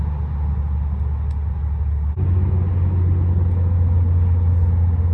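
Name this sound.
hum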